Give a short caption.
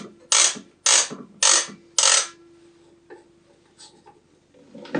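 Hand-crank bench drill press being cranked.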